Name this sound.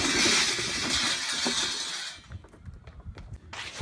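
falling chairs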